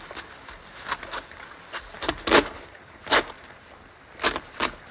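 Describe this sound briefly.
A quiet film soundtrack.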